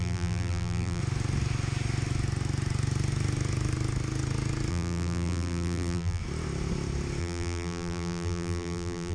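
Direct Bikes 125 Storm engine running through a Black Widow aftermarket exhaust with its baffle fitted, holding a steady note while under way. About six seconds in, the note briefly drops out, then carries on steadily.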